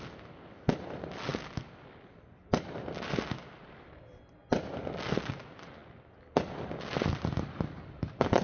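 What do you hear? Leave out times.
Aerial fireworks launching and bursting.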